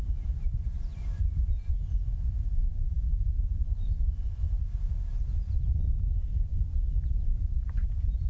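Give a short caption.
A steady low rumble with faint, scattered bird calls in the distance.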